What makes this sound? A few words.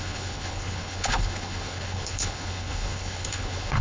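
computer mouse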